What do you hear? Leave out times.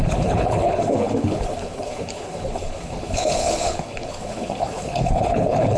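Scuba diver breathing through a regulator, heard underwater.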